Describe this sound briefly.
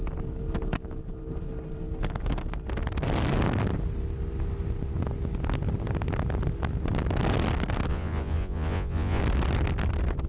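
Mercury OptiMax 300XS outboard, a V6 two-stroke, running at speed on a tunnel-hull boat.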